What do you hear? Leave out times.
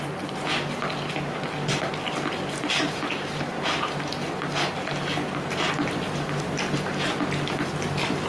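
Husky mother licking and chewing at a newborn puppy and its birth membranes.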